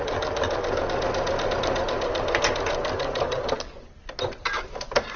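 Janome sewing machine stitching steadily through layered fabric for about four seconds, then stopping abruptly, followed by a couple of light clicks.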